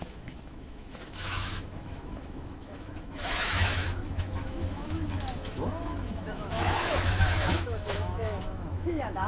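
Indoor market arcade ambience with shoppers' voices in the background, broken by three short hissing bursts. The longest burst lasts about a second, and a voice comes through more clearly near the end.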